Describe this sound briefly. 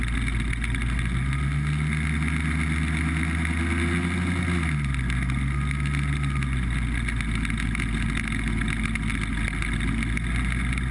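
BBV2+2 hovercraft running under way, its engine and fans loud and continuous.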